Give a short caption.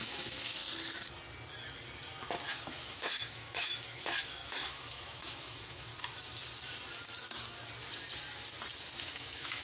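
Food sizzling in a steel wok while a spatula stirs and scrapes it, with repeated clicks and knocks against the pan.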